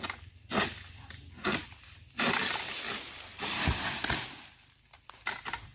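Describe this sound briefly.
Footsteps crunching through dry fallen oil palm fronds and leaf litter, a sharp crackle with each step.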